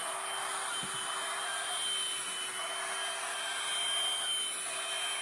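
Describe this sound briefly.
Hoover Blade vacuum cleaner running steadily with the crevice tool on: rushing suction air over a steady high motor whine.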